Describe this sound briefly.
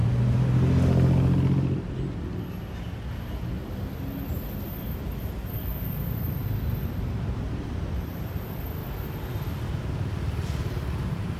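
Steady rumble of busy city road traffic.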